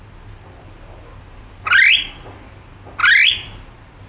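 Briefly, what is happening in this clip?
Red-whiskered bulbul calling.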